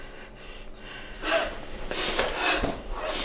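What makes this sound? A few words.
breathing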